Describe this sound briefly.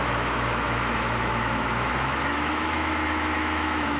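Old Gradall crawler excavator's engine running as the machine tracks away, its pitch swelling up and dipping back several times over the steady noise of the moving tracks.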